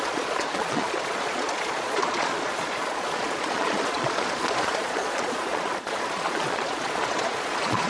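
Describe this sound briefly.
Flowing river water making a steady, even sound, with faint small splashes and gurgles scattered through it.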